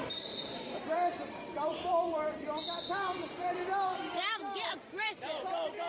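Coaches and spectators shouting and calling out in a large gym hall during a wrestling bout. There are two brief high squeaks, one just after the start and one about three seconds in.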